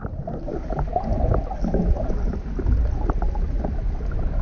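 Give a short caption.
Muffled underwater sound picked up by an action camera submerged in the sea: low rumbling and gurgling of water moving against the camera housing as the swimmer moves.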